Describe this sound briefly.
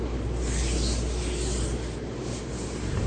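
Steady low hum of background room noise.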